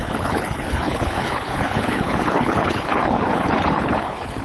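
Wind rushing over the microphone of a motorbike riding along a dirt road, with rumbling road noise underneath. It grows a little louder about halfway through.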